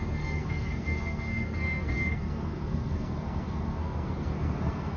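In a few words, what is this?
bus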